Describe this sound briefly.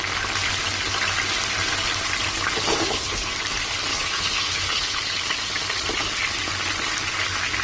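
Chika (Japanese surf smelt) deep-frying in hot oil without batter, a steady sizzle and fine crackle.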